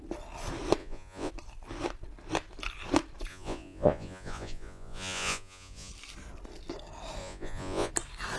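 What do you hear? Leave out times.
Close-up biting and chewing of a slab of frozen passion fruit ice.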